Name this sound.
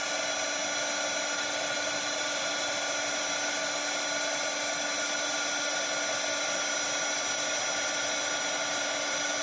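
heat tool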